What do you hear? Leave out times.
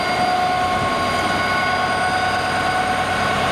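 A train accelerating at a station, its motor whine made of several tones rising slowly in pitch as it picks up speed, over a steady running rumble.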